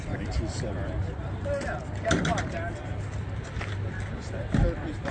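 Indistinct background voices of people talking, over a steady low hum, with a single low thump near the end.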